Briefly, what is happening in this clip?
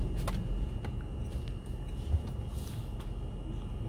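Steady low rumble inside a stationary car's cabin with the engine idling, with a few faint clicks.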